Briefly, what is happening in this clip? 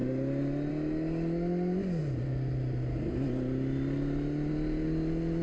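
Turbocharged Suzuki Hayabusa's inline-four engine accelerating from near a standstill up through the gears.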